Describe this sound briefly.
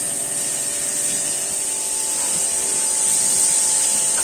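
Pressure washer running steadily, its pump motor humming under the hiss of the high-pressure water jet spraying onto a Honda CG 125 motorcycle and the brick ground.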